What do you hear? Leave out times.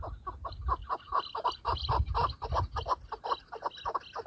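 Chukar partridge calling.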